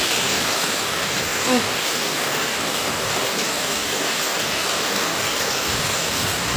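Steady rain falling, a dense even hiss, with a brief low rumble near the end.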